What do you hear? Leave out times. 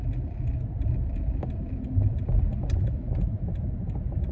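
Cabin noise of a moving 2012 Toyota RAV4: a steady low road and engine rumble.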